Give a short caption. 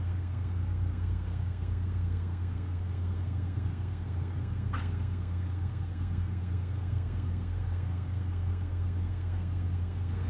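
A steady low mechanical hum, like a motor running.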